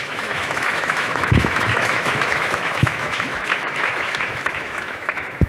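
Audience applauding, the clapping fading away near the end, with a few dull thumps.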